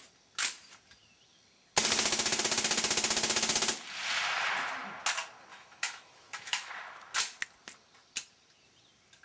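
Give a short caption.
M16 rifle firing 5.56 mm rounds on full automatic.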